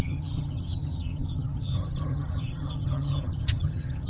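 Many small birds chirping and calling, short rising and falling notes one after another, over a steady low rumble; a single sharp click about three-quarters of the way in.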